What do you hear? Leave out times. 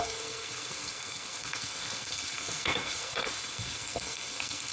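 Chopped onion and garlic sizzling in oil in an enamelled pot, stirred with a wooden spatula.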